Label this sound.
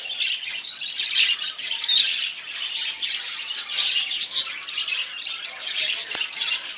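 birds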